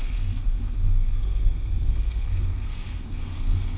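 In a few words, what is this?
car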